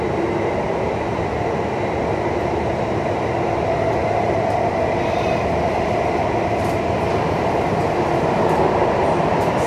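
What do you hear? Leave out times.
Alstom C830 Circle Line metro train running, heard from inside the carriage.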